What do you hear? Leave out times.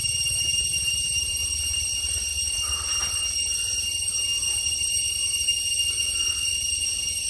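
Crickets calling in a steady, shrill chorus, several high-pitched tones held without a break.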